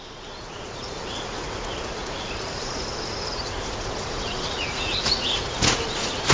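Outdoor field ambience fading in: a soft steady rushing background with scattered bird chirps, growing gradually louder. About five and a half seconds in, footsteps begin, a step roughly every half second or so.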